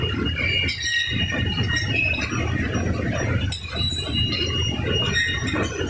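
Chicken slaughter line running: a continuous churning rumble of water and machinery from a screw pre-chiller. Over it come thin, high, shifting squeaks and light metallic clinks, from the overhead shackle conveyor.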